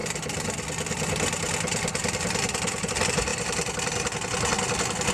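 Wilesco toy live-steam engine running steadily with a fast, even mechanical rhythm, driving a belt-powered wood-cutter model.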